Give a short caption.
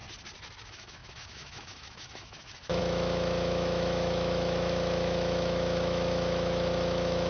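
Kitchen sponge scrubbing a soapy painted metal garage door in quick, rhythmic back-and-forth strokes.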